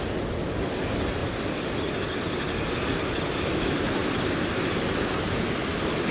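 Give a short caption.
Wind buffeting the microphone over the steady wash of surf breaking against jetty rocks.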